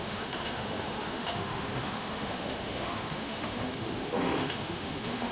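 Shrimp and chicken sizzling on a teppanyaki steel griddle while two metal spatulas scrape and clack against the hot plate, chopping and turning the pieces. There are sharp spatula clicks throughout and a brief louder scrape about four seconds in.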